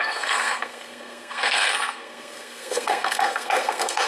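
Wooden spoon stirring wet muffin batter of mashed squash, egg and melted butter in a glass mixing bowl: two short wet swishes, then from about three seconds in a quick run of taps and clinks as the spoon knocks the side of the bowl.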